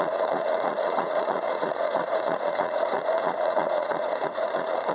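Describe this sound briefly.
Craftsman 6-inch metal lathe running with a gear cutter on its spindle, cutting a tooth space into a steel gear blank as the blank is fed past. It makes a steady, fast, even clatter.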